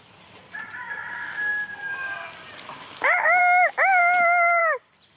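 Roosters crowing back and forth: a fainter crow about half a second in, then a loud cock-a-doodle-doo about three and a half seconds in that lasts about a second and a half, with a brief break near its start.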